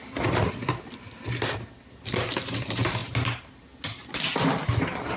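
Loose wires and plastic connectors of a Subaru engine wiring harness rustling and clicking as they are handled and sorted by hand on a concrete floor, in irregular, scattered ticks and short rustles.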